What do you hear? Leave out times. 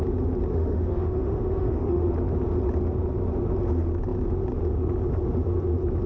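Steady rumble of wind buffeting a bike-mounted action camera's microphone, with road noise from a road bike riding on tarmac. A constant low hum runs under it.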